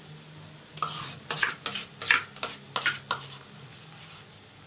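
Hot oil in a wok popping and crackling around lentil dumplings (bori) as they fry: a cluster of about eight sharp pops in the middle, over a faint low hum.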